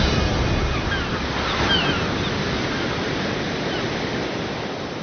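Ocean surf washing on a beach, a steady rushing noise that fades gradually, with a few short high chirps about one, two and four seconds in.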